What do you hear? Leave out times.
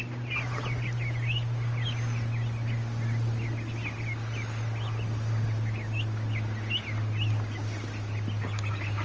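Flock of Rouen ducklings peeping.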